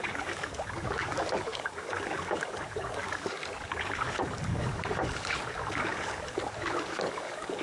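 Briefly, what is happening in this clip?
Canoe being paddled on a lake: many small, irregular splashes and drips of water.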